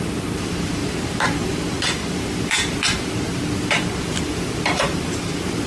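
A spoon clicking against a metal muffin tray as paint is stirred into shaving cream in its cups: about nine short, sharp ticks at irregular intervals, the loudest pair about two and a half seconds in, over a quiet room.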